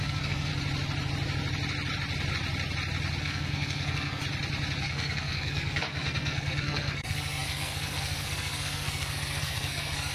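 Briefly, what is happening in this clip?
Band sawmill running with a steady low drone from its drive motor, and the blade sawing through logs.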